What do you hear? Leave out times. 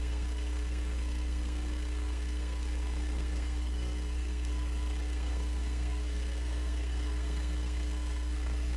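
Steady low electrical mains hum with a few faint, unchanging higher tones above it, and no other sound.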